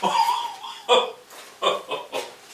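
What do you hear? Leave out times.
A rag wiping and scuffing across a shop tabletop.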